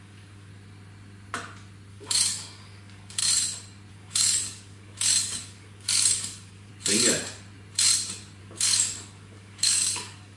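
Socket ratchet clicking through about eleven strokes, roughly one a second, starting about a second in. It is turning the pusher bolt of a homemade puller that draws the input shaft wear sleeve off a rotary screw compressor shaft.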